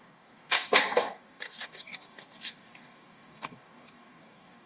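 Hockey trading cards handled by hand: a loud swish of cards sliding against each other about a second in, then a quick run of short flicks and taps as cards are shuffled and set down on the table.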